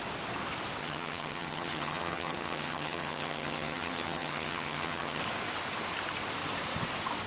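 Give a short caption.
Steady heavy rain falling, with rumbles of thunder rolling in over it.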